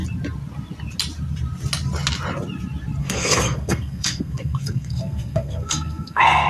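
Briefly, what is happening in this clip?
Close-up eating of fresh watermelon: wet clicking and chewing sounds, with crisp bites into a watermelon wedge.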